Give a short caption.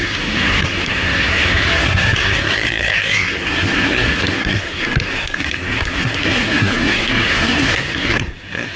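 Four-stroke supercross motorcycle engine, heard close up from on the bike, revving up and down over and over as the rider works the throttle around the track.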